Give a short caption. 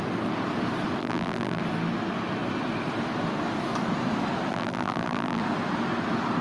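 Road traffic.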